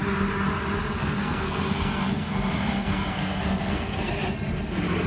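Freight train's hopper wagons rolling past, a steady rumble of steel wheels on the rails with a few knocks from the wheels near the end.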